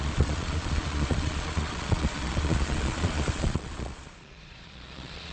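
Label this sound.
wind noise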